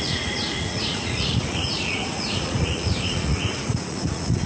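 A bird calling: a quick run of a dozen or so short falling notes, about three a second, that stops a little before the end, over a steady outdoor background hiss. A few soft low thumps near the end.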